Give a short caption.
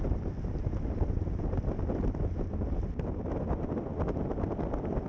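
Steady wind rumble buffeting a camera microphone moving at speed behind a downhill longboarder, with vehicle and road noise underneath and a scatter of small ticks.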